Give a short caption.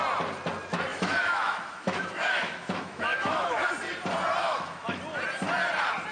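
A crowd of marching protesters shouting, many voices overlapping and loud throughout.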